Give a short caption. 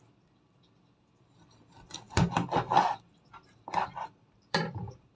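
Kitchen knife cutting through a raw salmon steak on a wooden cutting board: a quick run of cutting strokes.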